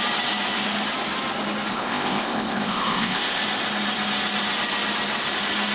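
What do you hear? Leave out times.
The large circular saw of a steam-driven sawmill cutting lengthwise through a log on the carriage.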